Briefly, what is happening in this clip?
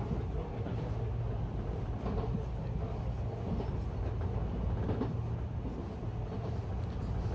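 Enshu Railway 2000 series electric train running along the line, heard from inside the front car: a steady low rumble with irregular clicks and knocks from the wheels and track.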